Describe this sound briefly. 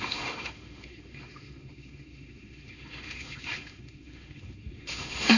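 Shallow muddy water trickling and sloshing as hands grope through it for fish.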